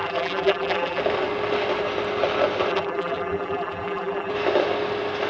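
A video projector running with a steady hum that holds one constant tone, over a haze of fan noise, with faint irregular ticks.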